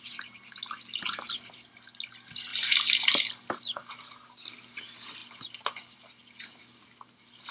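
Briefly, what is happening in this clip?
Eating a pita close to the microphone: faint wet chewing and mouth clicks, with brief rustles of its paper wrapper.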